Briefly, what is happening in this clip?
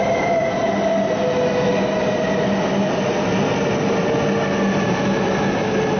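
E5 series Shinkansen pulling in along the platform and slowing: a continuous rush of train noise with several whining tones that fall steadily in pitch as it loses speed.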